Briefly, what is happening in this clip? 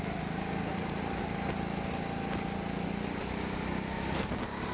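Indoor go-kart driven at speed, heard onboard: the kart's drive running steadily.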